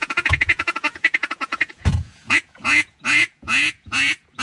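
Duck call blown in a fast run of short quacks, about ten a second, then about six long, loud quacks evenly spaced to the end, calling incoming ducks toward the blind. A dull thump about two seconds in.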